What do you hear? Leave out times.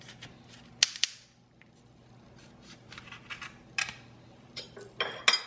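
Serrated knife sawing through a baked apple pie's crust, with irregular crunching and scraping as the blade catches on the foil pie tin.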